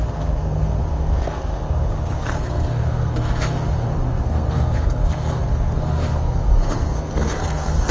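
A tiger wading through a shallow pond, the water sloshing and splashing irregularly with its steps, over a steady low hum.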